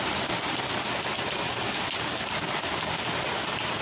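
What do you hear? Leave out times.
Steady rain falling on plant leaves: a continuous hiss of rainfall with frequent sharp, separate drop ticks scattered through it.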